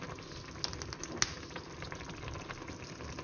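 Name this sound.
frying food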